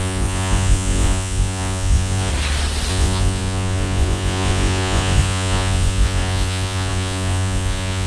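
Mitsubishi L300 Delica 4WD van driving along a rough dirt track, its engine running steadily under a deep rumble of wind buffeting the microphone.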